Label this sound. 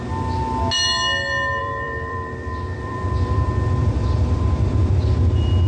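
train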